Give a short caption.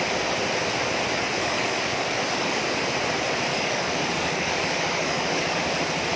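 River water rushing over rocks and small rapids, a steady, even wash of noise.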